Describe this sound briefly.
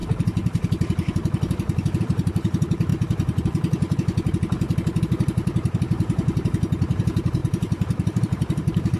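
Outrigger fishing boat's engine running at a steady speed, an even rapid pulse with no change in pace.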